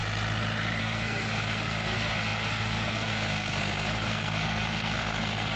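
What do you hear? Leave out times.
Mahindra tractor's diesel engine running steadily as it pulls a tillage implement through a field.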